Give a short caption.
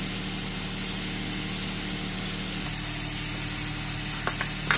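A steady low mechanical hum in the background with a few light tool clicks.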